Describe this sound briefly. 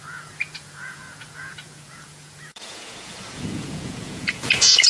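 Marsh wren singing.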